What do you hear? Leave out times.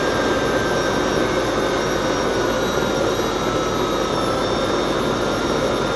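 Homemade jet engine running steadily at around 30,000 rpm: a loud combustion rush with a turbine whine that drifts slowly up and down in pitch.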